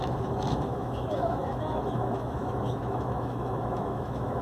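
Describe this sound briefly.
Hyundai Rotem AREX 1000 Series electric train running at speed on an elevated track, heard from inside the passenger car as a steady rumble and rush of wheels and running gear.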